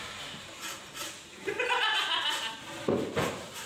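Plywood furniture being handled and set down: rubbing and scraping, then two sharp wooden knocks a few tenths of a second apart about three seconds in.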